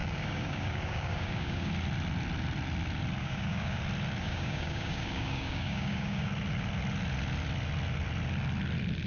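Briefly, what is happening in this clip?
P-51 Mustang's Packard Merlin V-12 engine and propeller running steadily, heard from inside the cockpit in flight.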